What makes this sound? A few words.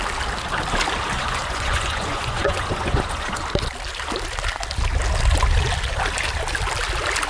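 boat wake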